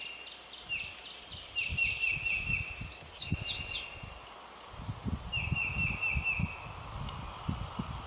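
Small songbirds singing: quick runs of short, high, repeated notes, and a higher run of downward-slurred notes about two to three seconds in. Low, irregular rustling and buffeting sounds run underneath.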